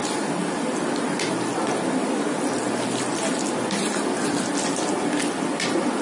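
Fingers squishing and mixing soft boiled rice with dal and mashed potato on a plate: a soft wet squelch with a few small, sharp clicks scattered through it.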